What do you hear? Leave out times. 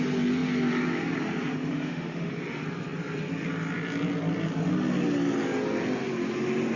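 Several non-wing sprint car engines racing on a dirt oval, their overlapping notes rising and falling as the cars accelerate and back off through the turns.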